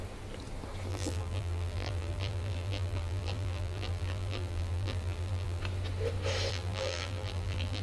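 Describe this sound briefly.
Close-miked eating of hand-fed biryani rice.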